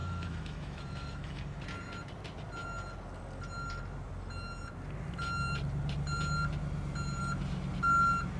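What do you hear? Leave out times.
A Dodge Ram 3500 pickup's 5.7-litre gas V8 runs as the truck drives, swelling several times with throttle.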